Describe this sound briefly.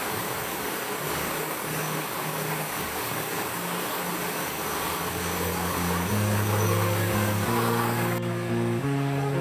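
Metal lathe running, turning a large metal bearing ring clamped in a four-jaw chuck while the cutting tool scrapes across the spinning metal.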